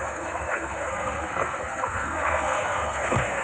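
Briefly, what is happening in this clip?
Mountain stream water running and splashing over rocks and a small cascade, a steady rushing.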